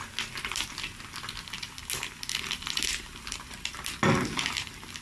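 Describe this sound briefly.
Spaghetti omelet frying in oil in a nonstick pan, the oil crackling and spitting in quick, irregular pops.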